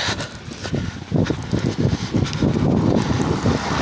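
Footsteps in snow, a quick run of about four steps a second, with wind rushing on the phone's microphone.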